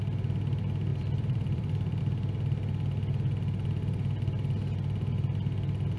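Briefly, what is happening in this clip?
Steady, unvarying low drone of a car running at constant speed, with no revving or gear changes.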